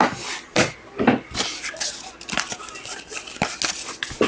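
Basketball trading cards being shuffled and slid against each other by hand: a string of short, irregular rustles and swishes.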